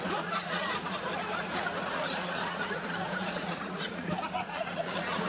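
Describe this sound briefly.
Studio audience laughing steadily throughout.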